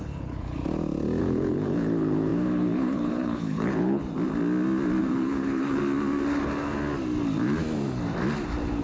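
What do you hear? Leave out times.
Yamaha YZ250F's 250 cc four-stroke single-cylinder engine, freshly run in, revving hard and dropping again over and over as the bike is ridden through the gears.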